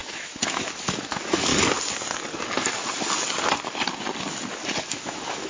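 Gravel crunching and clothing and gear rustling as hunters get down prone on rocky ground with a rifle: a quick run of small clicks and scrapes, with a louder scuffle about one and a half seconds in.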